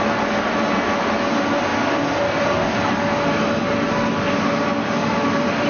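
Steady mechanical hum with a few steady tones, from the machinery of a sand table exhibit that jets spouts of sand up into the air.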